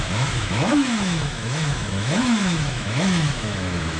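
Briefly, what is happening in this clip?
BMW superbike's inline-four engine idling steadily.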